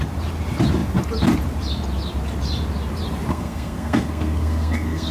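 Four sharp knocks and clunks spread over a few seconds as things are shifted about in an open car boot, over a steady low hum.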